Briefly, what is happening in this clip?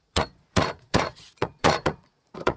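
A meat cleaver chopping a raw whole chicken through the bone on a thick round wooden chopping block.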